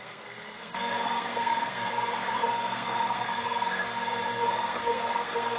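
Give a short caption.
Electric stand mixer running, its whisk beating strawberry purée into whipped cream.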